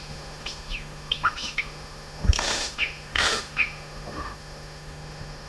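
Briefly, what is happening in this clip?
Many birds calling.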